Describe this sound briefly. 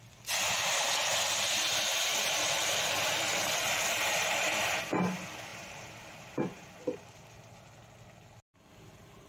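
Brinjal pieces being fried and stirred with a steel spoon in a stainless steel pan.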